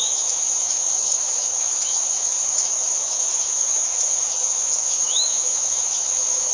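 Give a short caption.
Steady high-pitched drone of cicadas.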